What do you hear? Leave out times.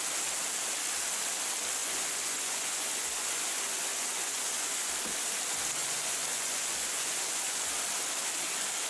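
Loud, steady rush of water from a mountain waterfall and rocky stream, an even hiss.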